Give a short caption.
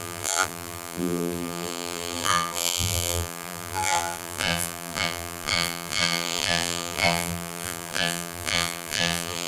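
Metal spoon clicking against a glass baking dish as it is pressed down into buttered cornmeal mash.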